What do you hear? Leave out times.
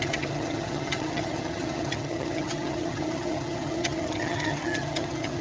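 A vehicle engine idling steadily, a constant hum, with a few light metallic clicks from a wrench working an oil pan drain plug.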